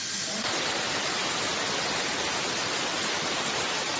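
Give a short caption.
SL-VI 100HP waterjet intensifier pump running with a steady hiss.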